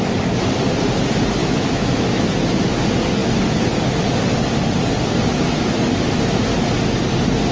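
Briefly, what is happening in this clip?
Heavy waste-tire recycling machinery running steadily: a loud, even rushing noise with a faint underlying hum and no distinct impacts.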